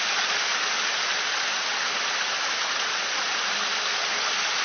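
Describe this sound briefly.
Steady rush of splashing water from a small waterfall pouring over rocks into a pond.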